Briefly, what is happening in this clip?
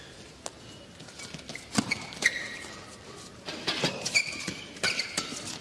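Badminton rally: sharp racket strikes on the shuttlecock at irregular intervals, with short shoe squeaks and footsteps on the court between them.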